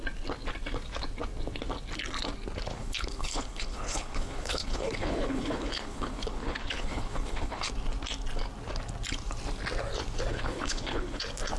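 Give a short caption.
Close-miked mouth sounds of a person biting and chewing soft crab-leg seafood, with many small wet clicks following one another.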